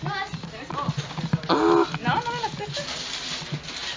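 Indistinct family voices in a room, with a loud, high-pitched exclamation about two seconds in. Near the end comes a rustle, like wrapping paper being handled, along with light knocks and bumps from the handheld camcorder.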